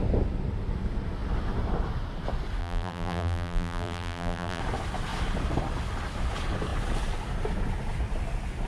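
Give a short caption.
Toyota Tacoma pickup driving on a wet gravel trail, heard from inside the cab: steady low road and engine noise with scattered small clicks and pops of gravel under the tyres.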